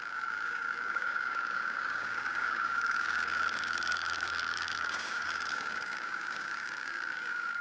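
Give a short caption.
Honda VTX 1800 cruiser's V-twin engine running on a road ride, heard from a camera mounted on the bike, under a steady high-pitched whine.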